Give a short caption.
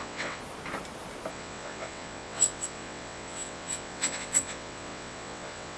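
Light metal clicks and rattles of a drill bit being fitted into a drill press chuck and the chuck being turned by hand.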